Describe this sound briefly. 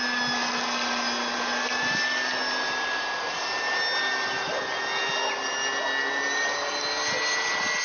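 Electric motor and propeller of a ParkZone Focke-Wulf RC warbird whining in flight.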